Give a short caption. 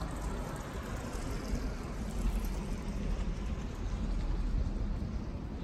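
Downtown street ambience.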